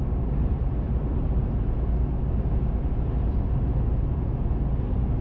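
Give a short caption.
Steady road and engine rumble of a vehicle driving at road speed, heard from inside the cabin.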